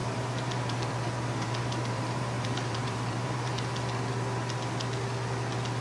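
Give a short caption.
HO scale model train running: a steady low hum with scattered light, irregular ticks of the hopper cars' wheels over the rail joints.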